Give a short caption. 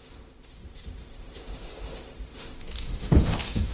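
Squeaky plush dog toys squeaking over and over in quick, irregular runs, with scuffling of dogs at play around them.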